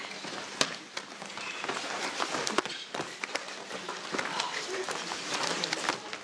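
Wrestlers scrambling on mats: scattered sharp slaps and thuds of bodies, hands and feet hitting the mat, with voices in the background.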